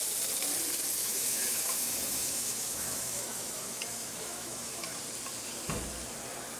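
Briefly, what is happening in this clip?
Oil sizzling in a hot sauté pan where red snapper fillets, garlic and tomatoes are frying, slowly getting quieter.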